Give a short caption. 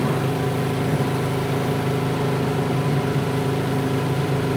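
Microwave-oven transformer humming steadily under load while its high voltage burns a Lichtenberg fractal into a wooden board. A few brief crackles come from the arc and flame burning along the wood.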